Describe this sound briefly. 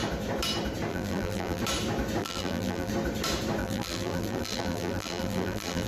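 Hand hammer striking a hot steel bar in a swage on the anvil to shape an acorn head.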